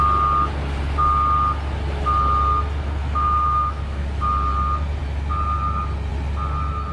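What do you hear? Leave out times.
Caterpillar 120 motor grader's diesel engine running steadily.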